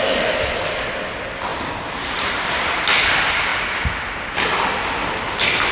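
Hockey sticks and pucks on the ice: a handful of sharp cracks, the loudest about three seconds in and again near the end, each ringing out in the rink hall, over the steady scrape of skates on ice.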